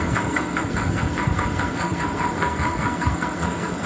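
Steady rhythmic background noise: a soft hiss pulsing evenly about four to five times a second over a faint steady hum.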